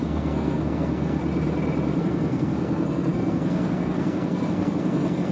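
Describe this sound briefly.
Motorboat engine running steadily under way, a continuous drone mixed with the rush of water along the hull.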